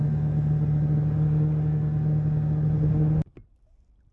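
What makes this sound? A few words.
boat motor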